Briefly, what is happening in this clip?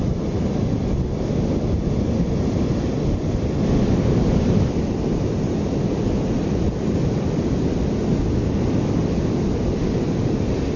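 Caribbean surf breaking on a beach, a steady low wash of waves, with wind blowing on the microphone.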